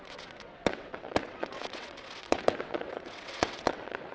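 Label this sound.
fireworks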